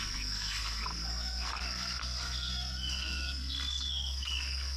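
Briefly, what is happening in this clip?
Outdoor farm ambience: a steady high insect drone with scattered bird chirps and whistles, and soft footsteps.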